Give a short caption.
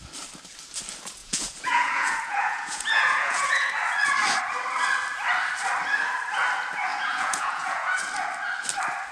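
Footsteps crunching through dry leaf litter.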